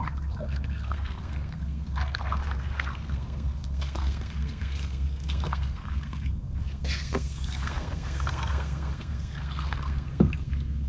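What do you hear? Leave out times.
A kayak being paddled through shallow, weed-choked water: paddle blades dipping and splashing, water dripping off them and the hull brushing through floating vegetation, over a steady low rumble.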